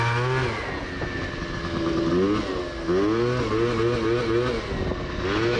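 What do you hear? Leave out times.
Yamaha Zuma scooter's two-stroke engine, fitted with a Malossi 70 cc cylinder kit and Malossi expansion pipe, revving under way.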